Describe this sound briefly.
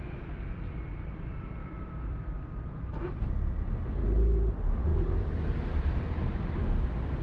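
Car being driven through town streets.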